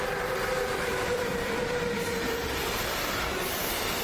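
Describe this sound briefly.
Siemens Vectron electric locomotive passing close by at the head of a freight train.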